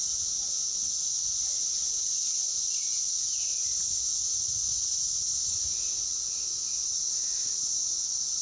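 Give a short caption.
Brood X periodical cicadas in a mating chorus: a steady, unbroken high-pitched drone.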